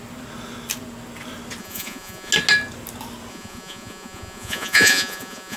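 Metal meat injector clinking against a glass mug: two short bursts of clinks about two and a half seconds apart as it is dipped into the injection liquid to refill and lifted out.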